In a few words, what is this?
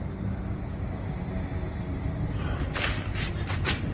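ambience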